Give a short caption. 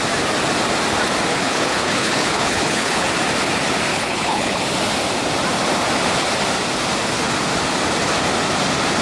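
Ocean surf breaking and washing up a sandy beach: a steady, even rushing.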